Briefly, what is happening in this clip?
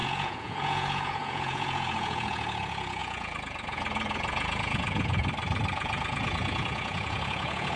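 Eicher 548 tractor's three-cylinder diesel engine running steadily with the tractor bogged down in mud, with a few brief dips in level.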